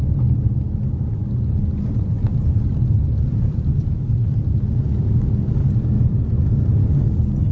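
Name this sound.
car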